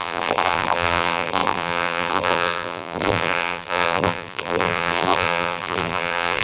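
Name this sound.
footsteps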